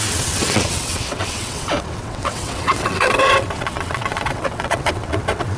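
A pole cup of dead red maggots and micro pellets is swished about and tipped over the water: a soft hiss at first, then scattered light clicks and drips as the bait spreads into the swim.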